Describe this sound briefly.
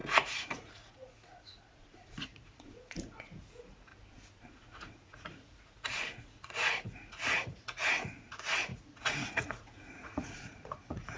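A kitchen knife slicing raw potatoes into chip strips on a wooden chopping board: a run of short cuts, each ending in a tap of the blade on the board.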